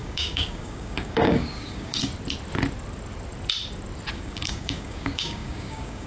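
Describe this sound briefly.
Sharp, irregular clicks and taps of the KJW KC-02 trigger mechanism being handled and reassembled by hand: small parts of the trigger housing knocking and snapping into place, a dozen or so separate clicks with pauses between.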